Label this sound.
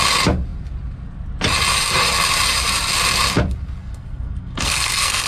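welding arc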